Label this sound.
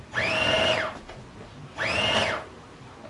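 food processor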